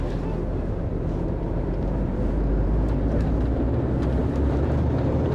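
HGV diesel engine heard from inside the cab as the lorry drives along, a steady low drone that grows gradually louder, with a change in its note about three and a half seconds in.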